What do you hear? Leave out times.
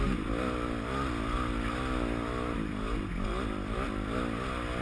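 2006 Yamaha YZ250F's single-cylinder four-stroke engine, heard from on the bike, revving up and down continually as it is ridden along a dirt trail.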